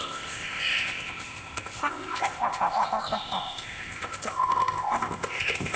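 Young Aseel chickens calling while they feed: high falling peeps near the start and end, a quick run of short clucks in the middle, and a longer held call soon after. Scattered light clicks come from beaks pecking grain in the bowl.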